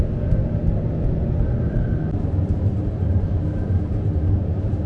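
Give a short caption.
Loud, steady low mechanical drone of bakery machinery.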